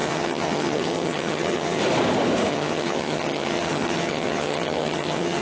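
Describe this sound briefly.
A freight train of autorack cars rolling through a grade crossing, its wheels and cars making a loud, steady rumble and rattle on the rails.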